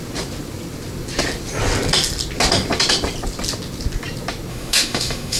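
Irregular clicks, knocks and light scrapes of hands working at a glass display case and the things in it, loudest about two seconds in and again near five seconds in.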